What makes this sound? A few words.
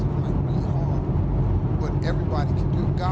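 car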